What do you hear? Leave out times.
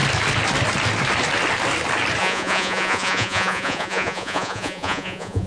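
Audience applauding.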